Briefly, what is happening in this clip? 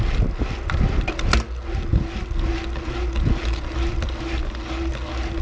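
Mountain bike rolling fast over a gravel fire-road, recorded on a GoPro Hero 5 Session action camera: wind buffeting the microphone, tyre noise and frequent rattles and knocks from the bike over rough ground.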